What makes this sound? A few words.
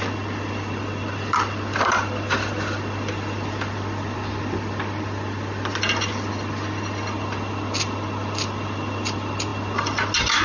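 hand tools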